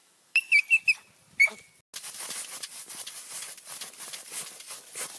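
A dachshund gives three quick high yips and then a yelp that drops sharply in pitch. It then digs into snow with its paws and nose, a steady scratchy crunching of snow with many small clicks.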